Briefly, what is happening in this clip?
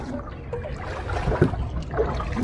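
Wooden canoe paddle dipping and pulling through the water in several splashy strokes, with water trickling and gurgling off the blade.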